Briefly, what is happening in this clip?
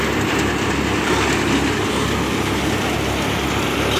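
Tractor-driven paddy thresher running steadily, its threshing drum and blower turned by the tractor engine while rice straw is fed through: a continuous mechanical drone with a steady low hum underneath.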